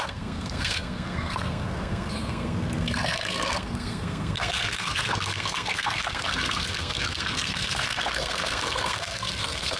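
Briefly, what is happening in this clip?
Hands swishing chopped bottle-gourd leaves through water in a metal bowl, splashing and trickling in uneven spells.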